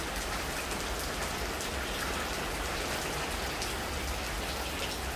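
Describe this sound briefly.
Steady rain falling on leafy trees: an even hiss with scattered louder drops now and then.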